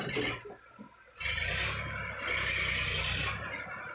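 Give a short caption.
A load of earth sliding out of a raised tractor tipping trailer.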